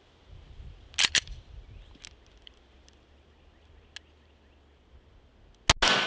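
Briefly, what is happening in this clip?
Glock 19X 9 mm pistol being fired, held with a deliberately poor grip that makes it malfunction.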